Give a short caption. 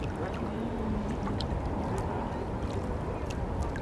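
Steady outdoor background noise with a low rumble, dotted with faint scattered high ticks and chirps.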